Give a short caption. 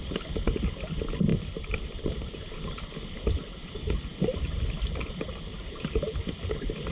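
Muffled underwater sound of shallow moving water: irregular low thumps and gurgles of water against the submerged camera.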